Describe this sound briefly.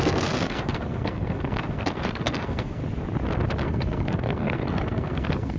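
Strong wind buffeting the microphone aboard a Dragonfly trimaran under sail, over the rush of water past the hulls through the chop.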